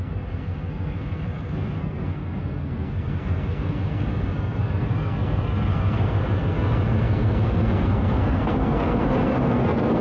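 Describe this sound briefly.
EMD G22 diesel-electric locomotive running light toward the listener.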